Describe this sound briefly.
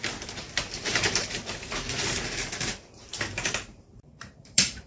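HO-scale model train rolling along the track, with dense, irregular clicking and rattling.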